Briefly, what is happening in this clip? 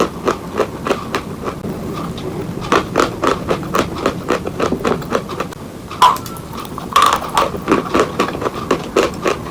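A lump of Oktavia chalk being bitten and chewed.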